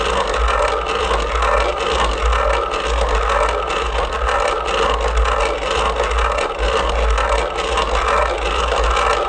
Sound effects > Other mechanisms, engines, machines
MACHAntq-Blue Snowball Microphone, CU Coffee Grinder, Grinding, X3 Nicholas Judy TDC
An antique coffee grinder grinding. Three takes.
Blue-Snowball, antique, Blue-brand, foley, grind, coffee-grinder